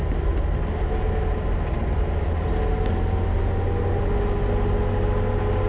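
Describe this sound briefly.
Vehicle driving on a paved road: a loud, steady low engine and road rumble with slowly gliding whine tones.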